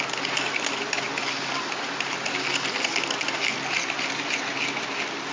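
Wire whisk beating curd and brown sugar in a plastic bowl, with quick light clicks and scrapes as it hits the bowl while the sugar dissolves. Faint background chatter runs underneath.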